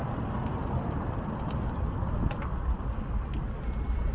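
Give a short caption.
Steady city street noise heard from a moving bicycle.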